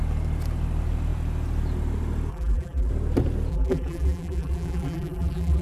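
BMW M135i's turbocharged straight-six engine idling steadily, with a sharp click about three and a half seconds in as the driver's door is opened.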